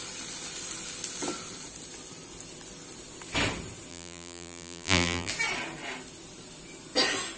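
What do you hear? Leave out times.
Steel spatula scraping and tapping against a non-stick kadai as bitter gourd and egg fry are stirred, with oil sizzling throughout.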